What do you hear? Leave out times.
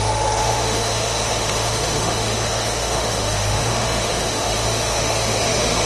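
Cincinnati No. 2 tool and cutter grinder spindle running on freshly fitted Nachi 7305 angular-contact and SKF 6305 bearings. It gives a steady motor hum with a high, even whine.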